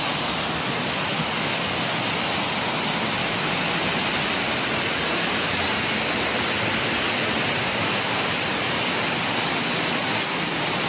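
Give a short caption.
Steady rush of fast-flowing water in a river gorge, an even hiss with no breaks.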